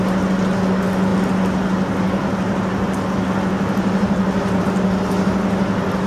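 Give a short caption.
Steady machinery hum with one strong low tone as the Niederfinow ship lift lowers its steel gate, with water churning underneath.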